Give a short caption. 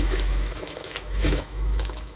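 Bubbly slime made of glue, foam and liquid foam soap, squeezed and pulled apart by hand, its trapped air bubbles popping and crackling in quick irregular clicks.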